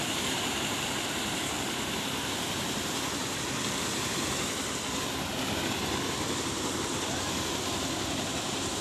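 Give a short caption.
A paddy thresher running steadily: a constant drone of its engine and drum, with a rushing noise of straw and chaff being blown out.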